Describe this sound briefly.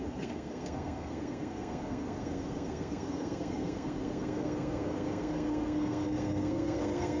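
Electric multiple-unit passenger train moving off past the platform: a steady rumble of wheels and running gear that grows louder.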